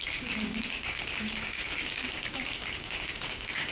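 Audience snapping their fingers in a dense, steady patter of many quick sharp clicks, the poetry-slam sign of approval for a line.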